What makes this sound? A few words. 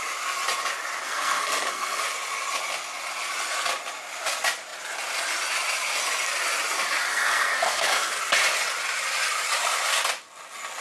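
toy train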